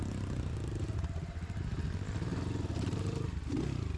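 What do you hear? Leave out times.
Engine of an off-road motor vehicle running while driving over rough ground, its revs rising and falling again and again, with rattling and clatter.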